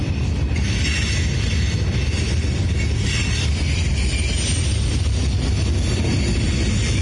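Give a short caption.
Freight train of open-top gondola cars rolling past at close range: a steady heavy rumble of steel wheels on rail, with brief surges of higher-pitched wheel noise now and then.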